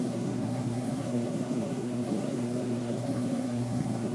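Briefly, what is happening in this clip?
Steady low hum with a faint hiss, unchanging throughout: room tone.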